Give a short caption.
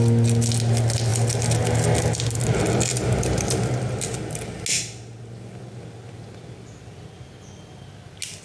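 Crinkling and light crackling of a fabric flower petal being handled and singed with a lighter flame.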